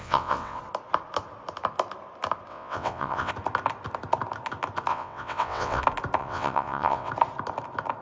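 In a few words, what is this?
clicking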